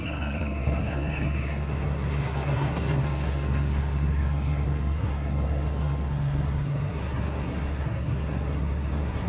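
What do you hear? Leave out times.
Diesel engine of a one-third-scale miniature railway locomotive running at a steady low drone as the train rolls along, with the rumble of wheels on the track, heard from the carriage close behind.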